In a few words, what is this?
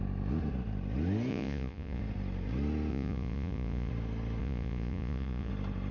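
motorcycle engine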